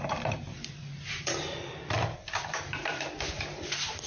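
Light clicks and knocks of a plastic Geberit flush valve being handled, its freshly reseated silicone seal pressed home, with the two loudest knocks about one and a half and two seconds in, over a faint steady hum.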